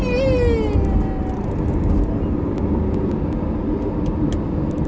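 Steady road and engine noise of a moving car, heard from inside. Near the start comes a short falling tone lasting about a second.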